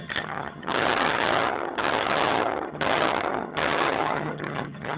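Pistol shots fired in quick strings at close range. They overload the head-mounted camera's microphone into a nearly continuous distorted crackle, broken by short pauses.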